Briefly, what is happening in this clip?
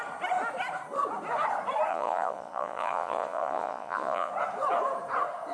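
A pack of hunting dogs barking and yelping without a break, many voices overlapping, as they chase a wild boar.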